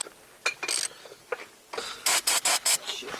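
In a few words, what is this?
ratchet wrench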